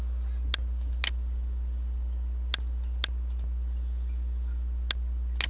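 Computer mouse clicking six times, in three pairs about half a second apart, as check boxes in a drop-down list are ticked, over a low steady hum.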